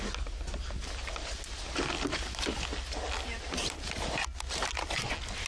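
A handheld camera jostled while being carried quickly: a constant low rumble on the microphone, with many scattered clicks, knocks and rustles of handling and movement, and short bursts of voices.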